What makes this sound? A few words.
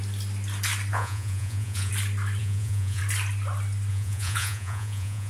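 footsteps in water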